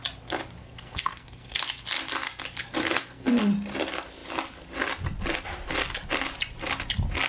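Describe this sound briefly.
Close-up crunching and chewing of crispy deep-fried buntot: many sharp crackling bites with wet chewing in between, in quick uneven succession.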